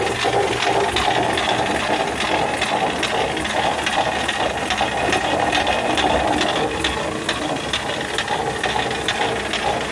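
Water-driven stone grist mill running and grinding corn: a steady grinding rumble with a quick, regular clicking from the wooden feed mechanism knocking as grain is fed from the hopper onto the turning millstone.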